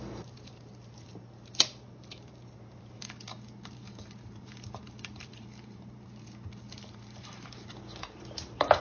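Softened butter being mashed and stirred by hand with a utensil in a ceramic bowl: soft squishing and scraping, with scattered light clicks of the utensil against the bowl. A sharp click comes about one and a half seconds in, and a quick run of louder clicks near the end.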